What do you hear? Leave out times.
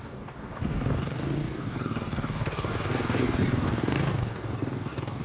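Dirt bike engines revving hard as riders take a motocross track section, the pitch climbing and dropping with throttle and gear changes.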